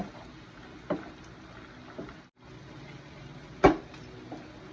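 Chicken chop suey simmering and sizzling in its thickened sauce in a nonstick pan while a wooden spatula stirs it, with soft scrapes and clicks. About three and a half seconds in there is one sharp knock, the loudest sound.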